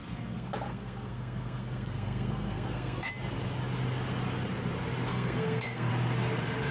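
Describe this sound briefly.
Steel tooling on a metal lathe clinking as a drill chuck and drill bit are handled and fitted at the tailstock: a few sharp metal clinks spread through, over a steady low machine hum.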